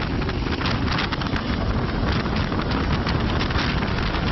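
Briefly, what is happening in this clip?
Helicopter running close by: a loud, steady rush with heavy wind buffeting the microphone.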